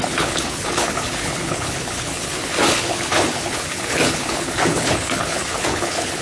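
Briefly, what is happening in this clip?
A pot of pork broth boiling hard on a stove, a steady bubbling, with a few faint knocks and clicks as vegetables are dropped in.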